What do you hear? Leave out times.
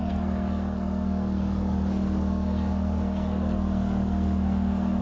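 An engine running steadily at an even speed, a constant low hum. A few faint light knocks sound over it.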